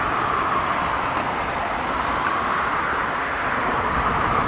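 Airbus A340-300's four CFM56 turbofan engines at low taxi power while the airliner turns to line up for takeoff: a steady jet hiss and whine that swells slightly near the end.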